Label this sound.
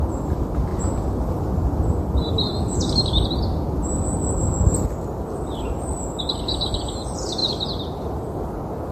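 songbird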